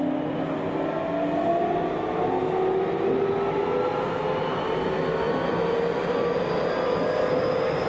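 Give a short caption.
Tokyu 2000 series electric train pulling away, heard from inside the car.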